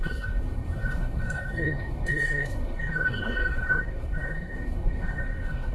NTU Hospital station - MRT Station
9 October 2012, 16:13